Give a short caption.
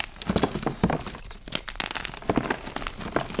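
Hands crushing and crumbling dip-dyed gym chalk blocks and loose chunks: dense, irregular crunching and crackling, with louder cracks now and then.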